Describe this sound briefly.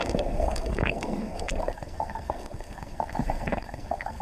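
Underwater sound on a freediver's action camera: muffled rushing and gurgling water, with a steady hum through most of it and scattered sharp clicks and knocks.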